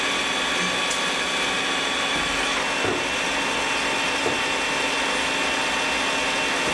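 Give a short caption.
Citizen A32VII Swiss-type CNC automatic lathe cutting a small metal part: a steady machine whine with cutting noise, its tone shifting several times as it goes.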